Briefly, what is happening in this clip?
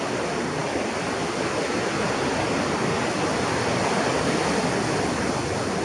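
Ocean surf: small waves breaking and washing up a sandy beach, a steady wash of noise.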